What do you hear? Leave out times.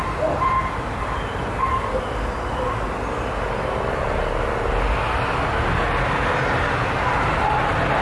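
Outdoor background: a steady low rumble.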